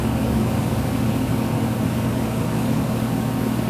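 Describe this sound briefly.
Steady low hum over a faint hiss (room tone).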